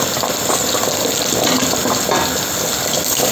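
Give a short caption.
Carrot and chicken soup bubbling at a steady boil in a stainless steel pot, with many small pops from bursting bubbles. A ladle stirs it now and then, adding a few sharper clicks.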